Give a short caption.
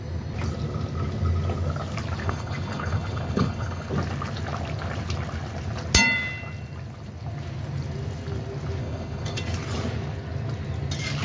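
Fish curry bubbling as it simmers in a pan, over a steady low hum.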